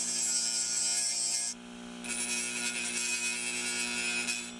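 The tip of a slightly blunt flat-blade screwdriver being sharpened on emery cloth glued to the spinning platter of an old Seagate Barracuda hard drive, a high grinding rasp in two passes with a short break about two seconds in. Under it the drive runs with a steady hum, from vibration because the emery cloth is not quite centred.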